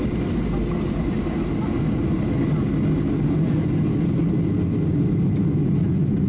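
Cabin noise of a Boeing 737-700 taxiing: a steady rumble and hum of its CFM56-7B jet engines, growing a little louder about halfway through.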